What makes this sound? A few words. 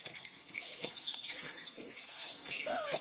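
baby monkey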